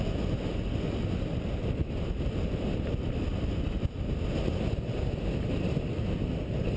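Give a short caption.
Steady rumble of a mountain bike descending fast over a loose gravel and stone trail, the tyres' and frame's rattle mixed with wind buffeting a rider-mounted GoPro HD's microphone.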